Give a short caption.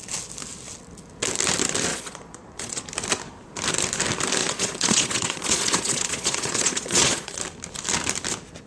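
Plastic bags crinkling and rustling in irregular bursts as ridged potato chips are packed into a clear plastic bag.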